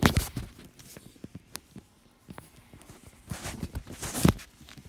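Handling noise: irregular knocks and clicks as a phone is moved about in a wire pet cage, with two louder clusters of thumps, one at the start and one about four seconds in.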